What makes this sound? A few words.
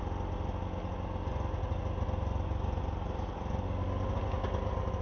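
snowmobile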